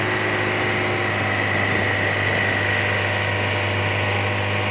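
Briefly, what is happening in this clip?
Motorboat engine running steadily under way.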